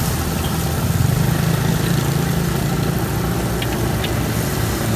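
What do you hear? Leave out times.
Road traffic engine noise throughout.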